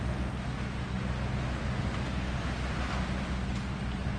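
An engine running steadily at a low, even pitch, with a hiss of wind or surf over it.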